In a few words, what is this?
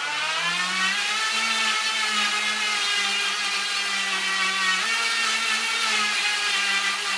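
blender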